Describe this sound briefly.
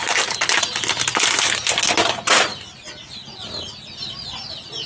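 Glossy trading cards being handled and set down on a table.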